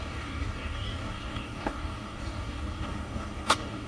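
Steady low outdoor rumble with no clear source, broken by two sharp clicks, one about two seconds in and a louder one near the end.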